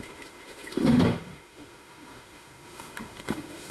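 A window being opened: a few light clicks and one louder thump and scrape about a second in.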